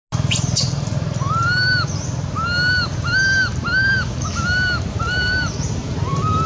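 Infant long-tailed macaque crying: a brief rising squeal, then a run of about eight short, arched, high-pitched cries, roughly two a second.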